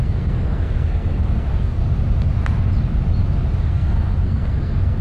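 Steady low rumble of wind buffeting the microphone outdoors, with one faint click about two and a half seconds in.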